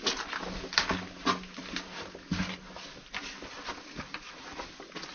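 Footsteps crunching and scuffing over rubble and grit on a tunnel floor, an irregular series of crackly steps.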